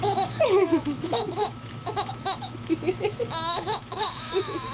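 Baby laughing in a run of short giggling bursts, with a longer, higher squeal of laughter about three and a half seconds in.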